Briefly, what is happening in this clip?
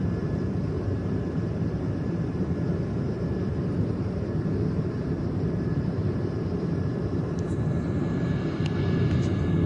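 Steady cabin noise of an airliner in flight, heard through the cabin.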